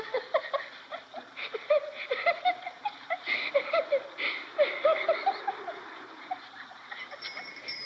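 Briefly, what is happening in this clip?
Birds chirping: many short, quick calls that rise and fall in pitch.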